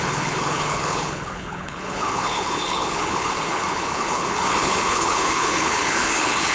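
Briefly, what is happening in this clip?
Handheld hair dryer running after its power cord was replaced, its motor and fan blowing a steady rush of air.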